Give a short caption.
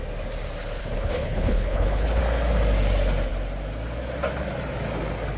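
Off-road 4x4's engine revving hard under load, surging up and down several times as the driver keeps his foot on the throttle to climb a slippery track.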